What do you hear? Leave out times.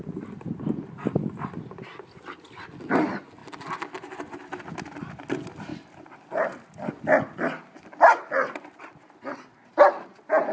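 A German shepherd playing with a large hard plastic Boomer Ball, panting while it noses and paws the ball across the ground.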